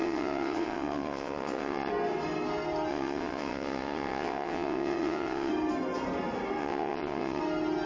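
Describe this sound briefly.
Change ringing on the minster's ring of church bells, cast in 2017 with a 21 cwt tenor in E♭: bells strike one after another in a continuous stream of rows that step down in pitch, heard from the ringing room below.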